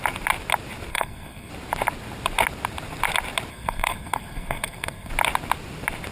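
Irregular light crackling and clicking, several a second, of movement through dry brush and grass.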